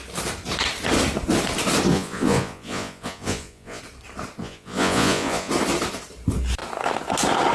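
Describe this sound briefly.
Paper and cardboard packaging rustling and crinkling in irregular crackles: a dog rummaging in a cardboard box and a kraft-paper treat pouch being handled.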